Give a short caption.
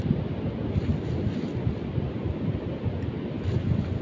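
Wind on the microphone on an open beach: a steady low rumble that swells in gusts.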